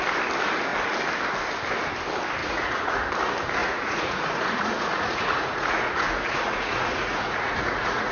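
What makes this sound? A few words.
audience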